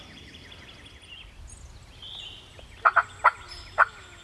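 Wild turkey tom gobbling about three seconds in: a quick rattling string of notes, each falling away, with the bird answering the hunter's calls.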